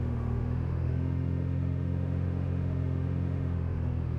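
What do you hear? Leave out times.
ATV engine running steadily while being ridden.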